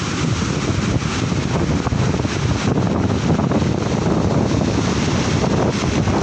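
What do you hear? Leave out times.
Rough storm surf breaking and washing up the sand, with strong wind buffeting the microphone.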